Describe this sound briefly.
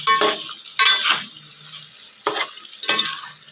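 A steel spoon stirring chicken curry in a metal pot: about seven irregular scrapes and clinks of the spoon against the pot's side, a couple of them ringing briefly.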